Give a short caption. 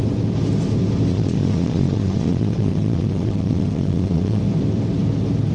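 Steady cabin noise of an Embraer E170 airliner in flight, heard from a window seat over the wing: its two CF34 turbofan engines and the rush of air around the fuselage make an even drone with a low hum and a faint held tone.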